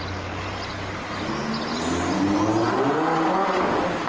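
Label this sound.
car engine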